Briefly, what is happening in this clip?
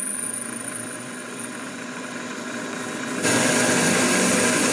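Metal lathe running with a steady motor hum.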